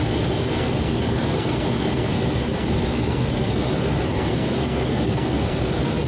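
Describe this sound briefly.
Steady rush of air around a glider's canopy on aerotow, with the propeller tow plane's engine droning ahead. The sound is loud and even throughout.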